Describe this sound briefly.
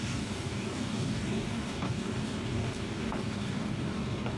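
Beef stock poured into a hot frying pan of caramelized onions and flour for onion gravy, sizzling steadily as a wooden spoon stirs it, with a few light taps of the spoon against the pan.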